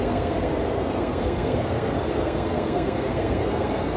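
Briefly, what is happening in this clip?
Train running on the rails: a loud, steady rush of wheel and track noise, with no clear clickety-clack rhythm.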